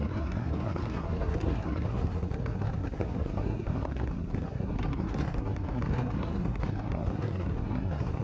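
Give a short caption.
Wind rushing over the microphone of a camera on a moving Kawasaki Versys 650, with the bike's parallel-twin engine running underneath at a steady road speed. The sound is loud and even throughout.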